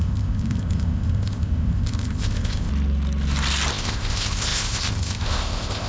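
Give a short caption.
Engine of a golf-course maintenance vehicle running steadily.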